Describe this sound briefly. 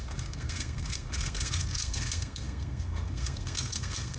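Small screwdriver turning a 10 mm screw into a Tamiya Mini 4WD AR chassis, with the plastic parts handled: a run of faint, quick clicks and ticks.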